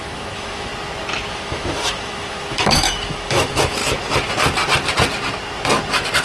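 Flat metal scraper rasping across a textured 3D-printer build sheet in quick repeated strokes, clearing off leftover filament strings, after a sharp click nearly three seconds in.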